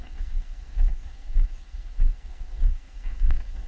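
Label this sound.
rifle shot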